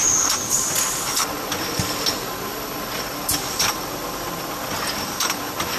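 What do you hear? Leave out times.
Aerosol valve checkweighing machine running.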